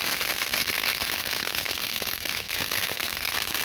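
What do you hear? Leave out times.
Small consumer ground fountain firework spraying sparks with a dense crackling hiss.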